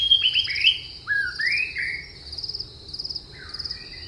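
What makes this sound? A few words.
birds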